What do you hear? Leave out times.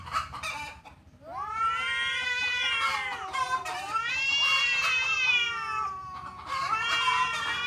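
Two cats yowling at each other in a fight standoff: drawn-out, wavering wails that rise and fall in pitch like a crying baby.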